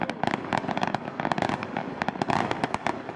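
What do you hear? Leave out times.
Aerial fireworks display: many shells bursting in quick, irregular succession, a dense run of sharp bangs and crackles.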